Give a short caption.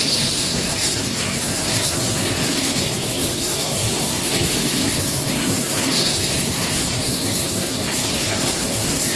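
DMG Mori NTX2000 turn-mill machining center cutting a workpiece under flood coolant: steady machine noise with coolant spraying and splashing and a faint steady whine.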